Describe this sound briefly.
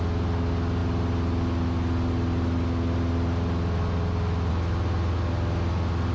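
Light single-engine airplane's piston engine and propeller running steadily at climb power, heard loud inside the cabin.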